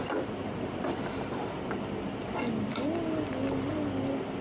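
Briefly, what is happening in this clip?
Scattered clicks and knocks from a handheld phone being moved and handled, over a steady low hum. A low wavering hum-like voice comes and goes a few times.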